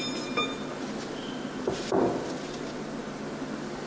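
Steel press tooling and bearing parts being handled at a workshop press: one ringing metallic clink shortly after the start, and a single knock about halfway through, over a steady hum.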